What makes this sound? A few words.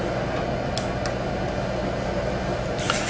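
room tone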